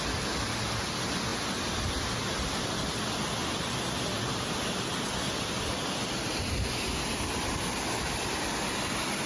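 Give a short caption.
Temesi Waterfall's falling water making a loud, steady rush.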